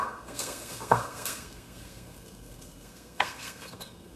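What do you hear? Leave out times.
Knife chopping on a cutting board.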